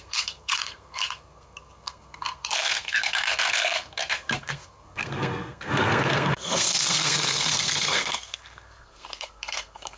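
Marbles clicking and clattering as they are tipped from a toy dump truck onto a wooden slope, then rolling down its wavy wooden groove in a long rattling run that stops near the end, followed by a few light clicks.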